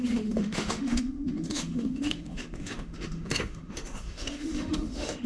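Close-up eating of roast chicken and chow mein: crunching and chewing with quick clicks of cutlery and dishes, over a steady low hum.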